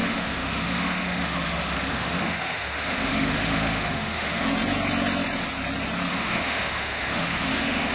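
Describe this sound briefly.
Diesel engine of a Ford Cargo truck running at low speed, its note rising and falling as the truck is worked over a rough plank crossing.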